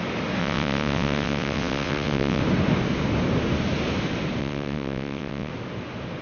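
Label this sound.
ocean waves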